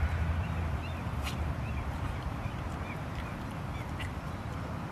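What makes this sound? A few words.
bird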